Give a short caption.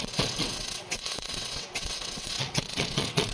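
Rapid, irregular knocks and rattling, with a voice faintly underneath.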